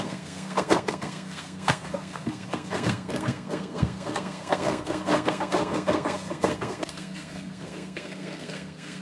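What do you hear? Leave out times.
Wet fabric curtains being scrubbed, squeezed and lifted by hand in soapy water in a stainless-steel sink: irregular squelching and sloshing with scattered splashes.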